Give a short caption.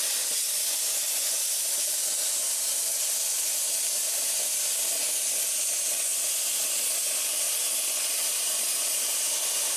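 Plasma cutter cutting through a metal bumper.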